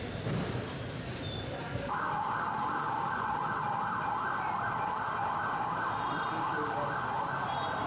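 An emergency vehicle siren starts about one and a half seconds in and sounds in a fast yelp, a quick rising sweep repeated over and over, about two to three times a second. A brief thump comes just before it.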